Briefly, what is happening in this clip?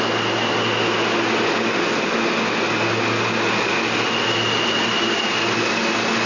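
An R160A subway train pulling into an underground station and running along the platform: a steady, loud rumble of wheels on rails with a low hum.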